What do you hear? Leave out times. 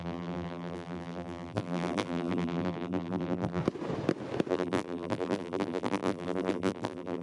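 Aerial fireworks bursting.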